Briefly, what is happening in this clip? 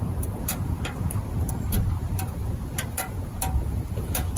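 Wood burning in a Soomloom MECA mini wood stove, crackling faintly with irregular small snaps and ticks.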